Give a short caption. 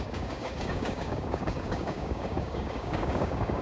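A Garib Rath Express train with old ICF coaches running along the track: loud, steady noise of the coach wheels on the rails, with some irregular knocks.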